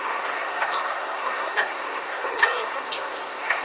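Waterfowl calling: four short, high calls about a second apart, one with a falling pitch, over a steady background hiss.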